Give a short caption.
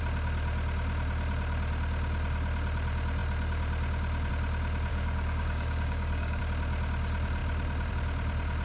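An engine idling steadily: an even, unchanging drone with a strong low hum and no change in speed.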